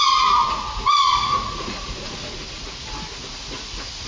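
Steam locomotive whistle: a long blast ends about half a second in, then a second short toot follows about a second in. A steady hiss of steam and train noise runs underneath.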